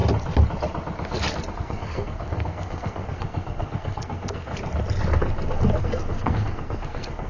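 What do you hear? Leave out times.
Sea water washing and lapping against a small outrigger boat's hull.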